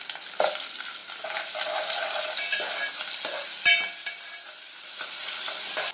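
Onions, green chillies and curry leaves frying in hot oil in a metal pot, sizzling, while a metal spoon stirs in freshly added ginger-garlic paste, scraping and knocking against the pot. The sizzle cuts off suddenly near the end.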